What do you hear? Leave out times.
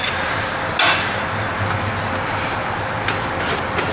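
Chain clinking and metal knocks as a bare GM 6.2L V8 engine block is lowered on an engine hoist chain onto a wooden cradle in a pickup bed.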